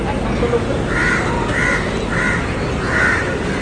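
A crow cawing four times, starting about a second in, over a steady low background rumble.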